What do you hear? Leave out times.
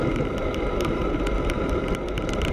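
Bicycle riding over snow on lake ice: the knobby tyres roll with a steady hum, the bike rattles with many small clicks, and wind rumbles on the microphone.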